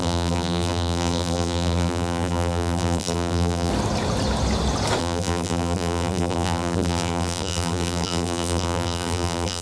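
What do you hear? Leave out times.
Molten aluminium poured from a crucible into ingot moulds: a quiet trickling pour over a faint steady hiss.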